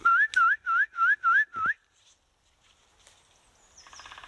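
Six loud, quick whistled notes, each rising sharply in pitch, about four a second. Near the end comes a quieter, brief fast rattle.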